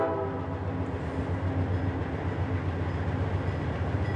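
Freight train's diesel locomotive sounding its horn, a stack of notes that ends about half a second in, followed by a steady low rumble from the locomotive and train as it rolls onto the bridge.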